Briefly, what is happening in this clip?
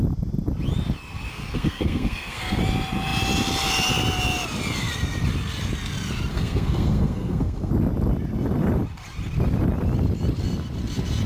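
Radio-controlled cars racing, their motors giving whining pitch sweeps that rise and fall.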